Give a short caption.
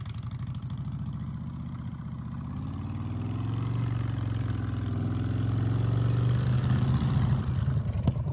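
2021 Indian Chief Dark Horse's Thunderstroke 116 V-twin running through a Freedom Performance Radical Radius exhaust.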